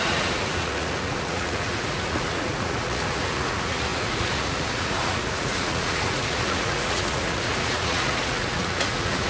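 Steady ocean ambience: a constant wash of waves and wind with no distinct events.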